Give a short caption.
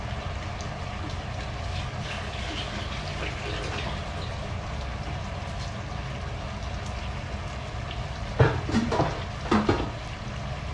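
Chicken feet cooking in sauce in a pan, a steady sizzle and bubble.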